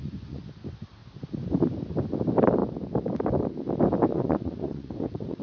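Wind buffeting the camera microphone in uneven gusts, loudest in the middle and easing off toward the end.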